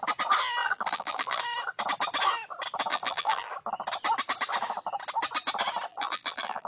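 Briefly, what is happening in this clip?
White-breasted waterhen (ruak-ruak) lure call.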